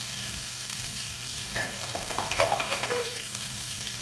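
Sliced turkey sausages sizzling steadily in hot oil in a stainless steel pan, with a few light clicks and one sharper tap near the end.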